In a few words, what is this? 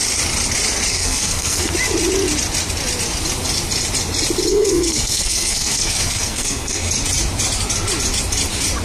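dove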